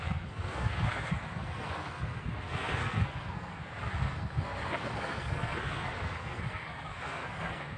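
Wind buffeting the microphone over small waves washing on a pebble shore, with swells of hiss every second or two.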